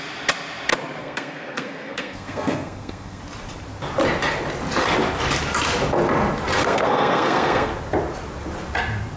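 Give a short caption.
Hammer striking nails into a wooden board.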